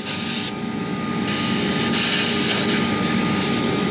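Pressurised nitrogen hissing out of a refrigeration compressor's service valve as a cap is worked on to stop it. The hiss drops about half a second in but keeps going, over a steady mechanical drone with a hum.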